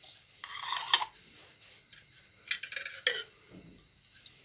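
Metal oil container being handled to pour cooking oil into a pan: a short scrape about a second in, then a few sharp metal clinks about three seconds in.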